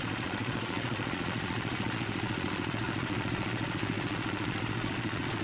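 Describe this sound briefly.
Band sawmill running and cutting through a teak log: a steady machine hum under a dense, even hiss from the blade.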